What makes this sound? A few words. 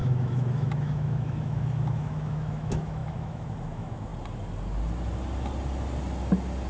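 car engine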